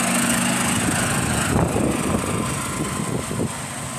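Small-engine utility cart (golf-cart type) running as it drives close past, a steady low hum that drops away about a second in. After that, irregular rough noise, like wind buffeting the microphone.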